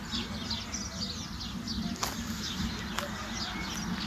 birds singing
deltasona, pajaros